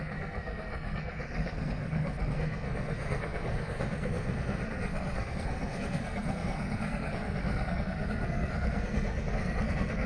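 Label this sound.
steam train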